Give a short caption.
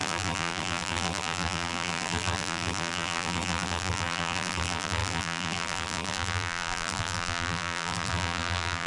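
HO-scale model train running on KATO Unitrack.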